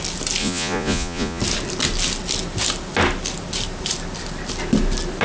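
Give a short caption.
Raw beef strips, coated in oil and seasoning, being mixed and spread by hand on a metal tray: irregular wet squelches and smacks of meat, with a few sharper slaps now and then.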